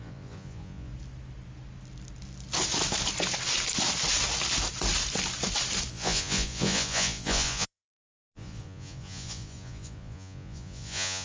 Running Footsteps on Grass
Foley recordings of running through grass and/or leaves.